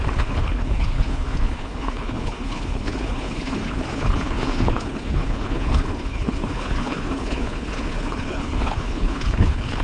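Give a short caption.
Mountain bike riding down a dirt trail: wind buffeting the camera microphone over the rolling crunch of the tyres on loose dirt.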